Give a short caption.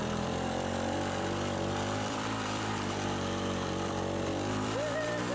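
Single-cylinder four-stroke engine of a 1984 Honda ATC 200S three-wheeler being ridden, revving up and down with the throttle.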